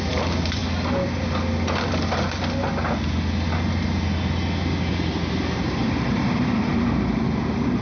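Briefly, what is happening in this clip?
Volvo 210 excavator's diesel engine running steadily with a faint whine, as the bucket and thumb grab and crush brush. Branches crack and snap sharply several times.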